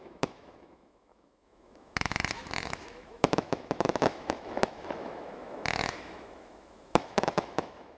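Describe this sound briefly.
Aerial fireworks display.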